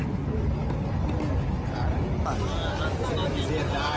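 Outdoor ambience of people talking over a steady low rumble, with a sharp tennis-ball strike off a racket at the very start.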